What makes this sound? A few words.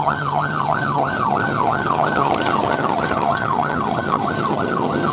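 police siren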